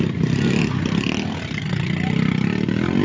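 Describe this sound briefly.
Motocross bike engine revving unevenly as the bike is ridden through deep mud, its pitch rising and falling with the throttle.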